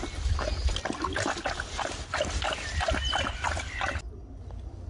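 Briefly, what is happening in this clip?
A Doberman splashing in water.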